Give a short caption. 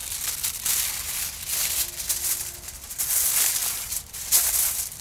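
Aluminium foil crinkling and crackling as a sheet is unrolled from a roll and handled, with a few sharper crackles.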